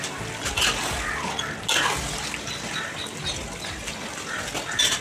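Chicken gravy bubbling in a clay pot over a wood fire, a wet simmering sound, with a spatula stirring it later on. Three sharp clicks stand out, about half a second in, one and a half seconds in and near the end.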